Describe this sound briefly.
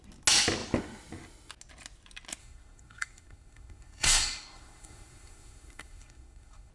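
Leather being handled and creased with a rustling sound.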